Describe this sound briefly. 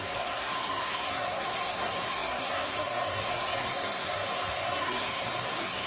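Portable band saw running and cutting through a round steel piece.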